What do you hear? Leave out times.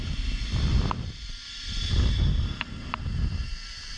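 Zipline trolley pulleys running along the steel cable with a continuous whirring hiss that swells and fades, and a faint whine rising slowly in pitch. Heavy wind buffets the microphone in gusts.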